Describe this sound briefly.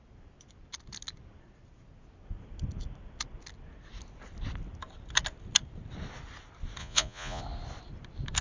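Scattered small metallic clicks and snaps from reloading a Ruger Precision Rimfire .22 LR rifle: cartridges being pressed into the magazine and the magazine being seated.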